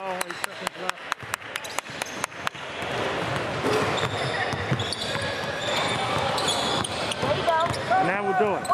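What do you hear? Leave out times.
Indoor basketball game sounds: a basketball bouncing on a hardwood court, with players and coaches calling out on and around the court.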